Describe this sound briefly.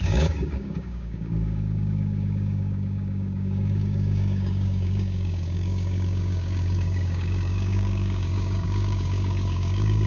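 BMW 535i's N55 turbocharged inline-six cold-started with its electric exhaust cutouts open, breathing through a high-flow catted downpipe. After a few faint clicks.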